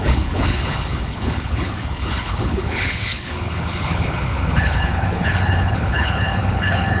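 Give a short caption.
Loaded covered-hopper freight cars rolling past close by, wheels clicking over rail joints with some flange squeal.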